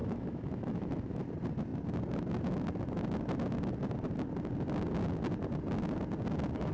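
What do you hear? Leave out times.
Steady wind noise on the microphone over a Royal Enfield Himalayan's single-cylinder engine running at highway speed.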